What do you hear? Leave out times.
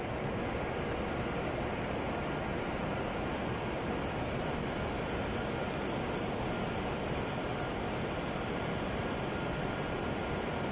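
Steady rushing ambience of a station platform at a shinkansen station, an even noise with a faint steady hum running through it and no distinct events.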